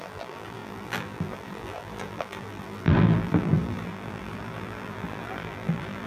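Distant aerial firework shell bursting: one sharp boom about two and a half seconds in that trails off over about a second, with a few faint pops before it.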